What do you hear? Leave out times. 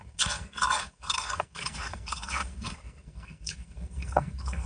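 A person biting and chewing mouthfuls of packed shaved ice: an irregular run of crisp, crackly crunches throughout.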